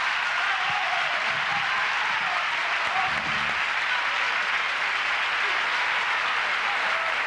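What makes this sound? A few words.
applause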